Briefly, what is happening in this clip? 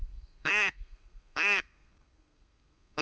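Hand-held duck call (manok) blown in short single quacks imitating a duck.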